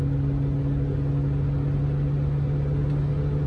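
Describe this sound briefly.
Turbocharged Buick's engine heard from inside the cabin at highway speed.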